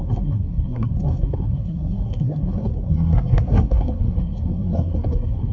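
Steady low rumble of a car driving on a wet road, heard from inside the car through a dashcam, with many short, sharp ticks scattered through it.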